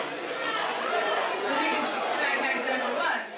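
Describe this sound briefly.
People talking amid crowd chatter in a large, echoing hall.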